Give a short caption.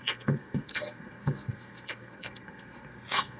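Irregular light clicks and taps of a GP2Y1010AU0F dust sensor module and its jumper wires being handled, about fifteen in all.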